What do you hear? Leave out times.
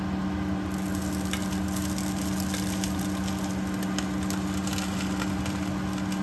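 Rolled pork belly skin sizzling and crackling as hot oil is poured over it, with scattered sharp pops as the skin blisters and puffs up crisp. A steady low hum runs underneath.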